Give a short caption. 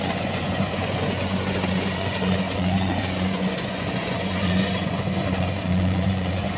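Kubota rice combine harvester's diesel engine running steadily with a low hum while it cuts rice.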